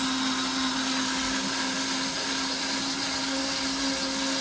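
Black+Decker countertop blender running steadily, puréeing vegetables into a green mix: an even motor whir with one constant low hum.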